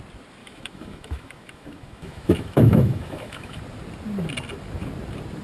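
A netted coho salmon being hauled over the side into an aluminum fishing boat: scattered knocks and one loud thump about two and a half seconds in, over steady low background noise.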